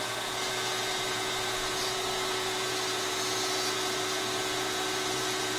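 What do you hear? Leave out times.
Trim router spindle on a LowRider CNC running steadily at speed while the machine cuts, a constant motor whine made of several fixed tones with no change in pitch or level.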